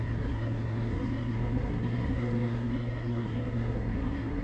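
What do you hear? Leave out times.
Honda XL1000V Varadero's V-twin engine running steadily while being ridden.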